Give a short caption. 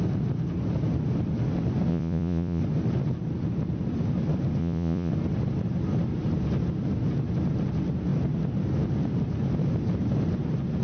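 Steady low roar inside the economy cabin of a Boeing 777-300 in flight: jet engine and airflow noise heard at a window seat beside the wing.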